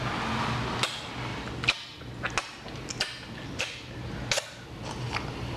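A plastic spoon tapping and scraping against a plastic dessert cup and its domed lid in a series of short, sharp clicks, about eight in all at uneven intervals, over a steady low hum.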